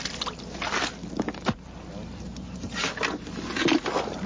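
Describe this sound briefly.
Shovels digging into packed soil at a grave.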